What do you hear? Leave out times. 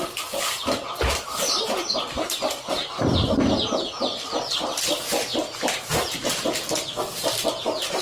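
Birds chirping over and over in short, quickly falling chirps.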